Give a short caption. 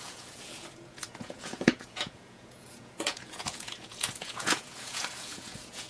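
Plastic shrink wrap crinkling and tearing as it is peeled off album packages, with irregular sharp crackles and small knocks from handling the albums.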